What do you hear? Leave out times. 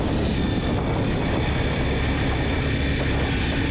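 Honda CBR250R single-cylinder engine running while the motorcycle is ridden, its pitch rising and falling with the throttle, under steady wind rush on the microphone.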